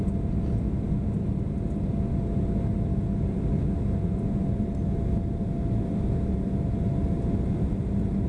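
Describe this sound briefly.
Steady cabin noise of an Embraer 175 climbing after takeoff: its GE CF34 turbofan engines and the rush of air over the fuselage, a deep even drone with a thin steady tone above it.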